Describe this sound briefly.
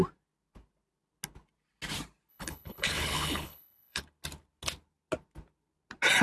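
A taped cardboard box wrapped in plastic being pulled open by hand: scattered clicks and taps of cardboard and tape.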